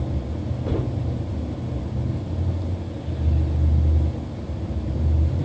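Low, uneven rumble that swells and fades every second or so over a faint steady hiss, with one faint click about a second in.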